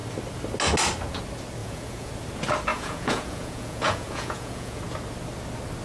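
A few sharp household clicks and light knocks: a loud double click about a second in, then several softer taps, the last about four seconds in as bare feet step onto a bathroom scale.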